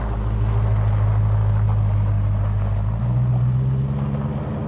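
Dodge Challenger engine idling after a cold start: a steady, loud, deep idle whose pitch steps up about three seconds in.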